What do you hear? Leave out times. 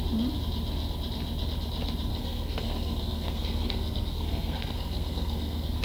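Potato chips crunched while being eaten: a few sharp crunches, over a loud steady low hum.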